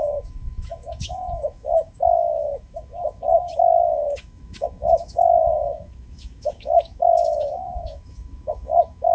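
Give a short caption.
Spotted dove (tekukur) cooing over and over: short coo notes in phrases of several, separated by brief pauses.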